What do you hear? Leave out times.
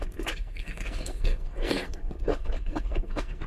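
Close-miked chewing and biting into whole marinated shrimp, shells and all: a dense, continuous run of crunchy clicks.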